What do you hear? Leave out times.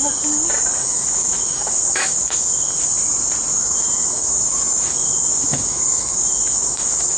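Night chorus of crickets: a steady high trill, with a fainter chirping that pulses on and off beneath it. Occasional sharp pops and clicks come from the wood fire.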